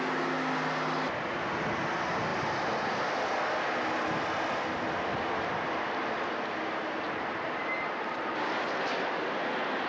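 Steady rushing noise of city street traffic, with a low engine hum that stops about a second in.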